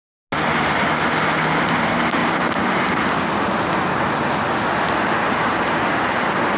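Steady wind rushing, starting abruptly just after the beginning, with a few sharp clicks about two and a half to three seconds in.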